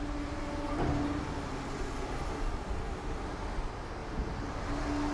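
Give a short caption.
Liebherr 946 excavator working at house demolition: its engine runs under load with a steady hum that breaks off and returns several times, over a dense rumble of machine and demolition noise.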